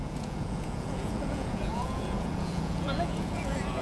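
Cabin noise of a Boeing 757-200 taxiing at low power: a steady low hum from the jet engines with a droning tone, and faint passenger voices in the cabin.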